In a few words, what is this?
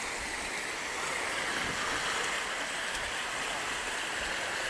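floodwater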